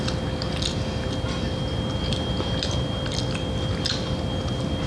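A person chewing a mouthful of rice, with scattered small wet clicks.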